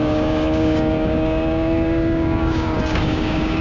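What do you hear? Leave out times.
Yamaha R6 600 cc inline-four sport bike engine running at high revs on track.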